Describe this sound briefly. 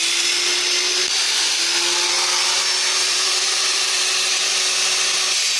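Angle grinder running with an abrasive disc and grinding through the nut of an exhaust flange bolt: a steady high grinding hiss over the motor's whine, which dips in pitch now and then as the disc bites.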